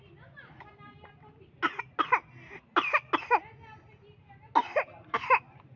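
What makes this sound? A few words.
dog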